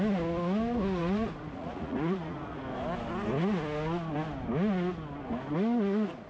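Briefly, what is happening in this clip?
Yamaha YZ125 two-stroke motocross engine at race pace, heard close from the rider's helmet camera: the revs rise and fall again and again.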